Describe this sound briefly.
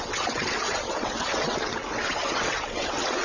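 Pond water sloshing and splashing as a person wades in, pushing a large aluminium pot along.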